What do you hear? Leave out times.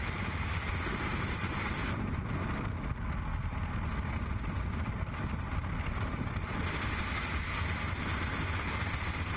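Freefall airstream buffeting the camera microphone: a loud, steady wind rush with no break.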